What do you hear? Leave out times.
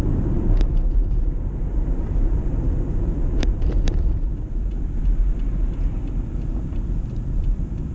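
A car driving along a road: a steady low rumble of engine and tyre noise.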